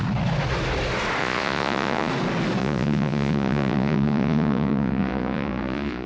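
Small jet aircraft's engine rushing steadily as it flies past, with a sweeping, phasing sound that dips in level near the end.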